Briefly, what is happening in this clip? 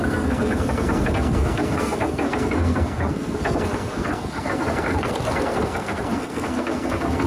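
Concrete mixer running, its drum turning with a steady low hum and a gritty hiss as bags of lime and cement are emptied into it for a brick-laying mortar mix.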